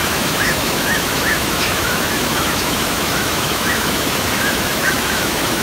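A flock of birds calling: short, repeated calls, about two a second, over a steady low hiss.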